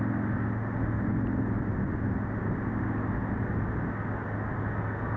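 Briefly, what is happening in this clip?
Boeing 737's CFM56 turbofan engines running as the jet rolls out on the runway after a crosswind landing: a steady jet roar with low steady tones under it.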